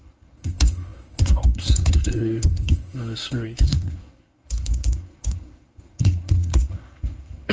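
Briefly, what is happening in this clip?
Typing on a computer keyboard: runs of key clicks with short pauses between them.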